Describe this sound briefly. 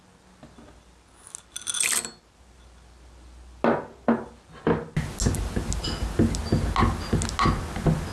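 A silicone spatula stirring dark chocolate into warm cream in a glass Pyrex measuring cup.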